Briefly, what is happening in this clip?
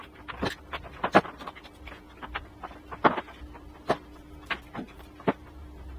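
Irregular small clicks, taps and rustles of hands handling coaxial cable and metal coax connectors on a wooden workbench, over a faint steady hum.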